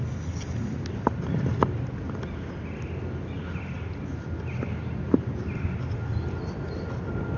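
A few sharp clicks, then a soft rasping about once a second as a seep willow spindle is spun back and forth on an incense cedar fireboard by a string drawn against a spring sapling: a bow-drill-style friction fire, already hot enough to smoke.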